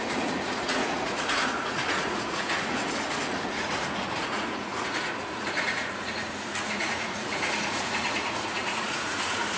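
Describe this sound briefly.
Freight train cars, tank cars among them, rolling past close by: a steady rumble of steel wheels on rail with repeated clicks as the wheels cross the rail joints.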